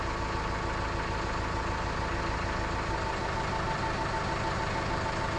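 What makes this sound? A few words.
telehandler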